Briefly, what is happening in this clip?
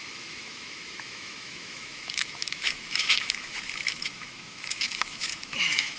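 Steady faint hiss of the foamy stream water.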